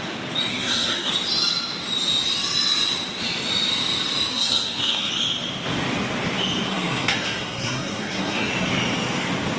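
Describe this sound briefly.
Newborn piglets squealing as they crowd and jostle at a nursing sow's teats, over a steady noisy din.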